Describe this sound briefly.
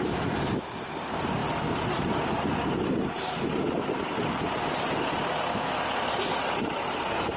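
2009 Seagrave Marauder II fire engine's diesel running steadily, building up as the rig rolls out of the firehouse bay.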